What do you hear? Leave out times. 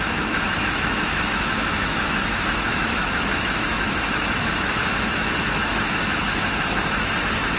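Steady idling rumble and hum of trains standing at a station platform, a diesel rail motor and an electric train among them, with faint steady high tones over a constant low rumble.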